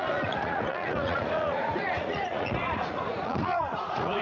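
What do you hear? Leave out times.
Basketball being dribbled and bounced on a hardwood court, with the arena crowd's voices throughout.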